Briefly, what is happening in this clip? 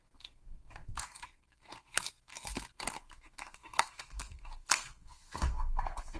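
Plastic shrink-wrap on a trading-card hobby box crinkling and tearing as the box is picked up and unwrapped: faint scattered crackles and clicks that grow busier.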